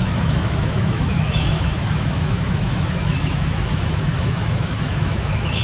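Outdoor ambience: a steady low rumble with short high chirps, like a bird's, repeating about once a second.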